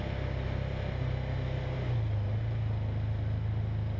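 Side-by-side UTV engine running at low, steady revs while crawling along a muddy trail, heard from the vehicle itself; the drone steps up slightly in pitch and loudness about two seconds in.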